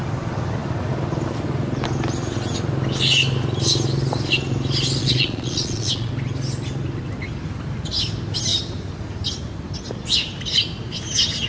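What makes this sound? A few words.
animal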